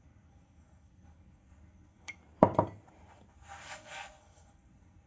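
A small drinking glass set down on the table with two sharp knocks close together, followed about a second later by a short rub of floury hands brushed against each other.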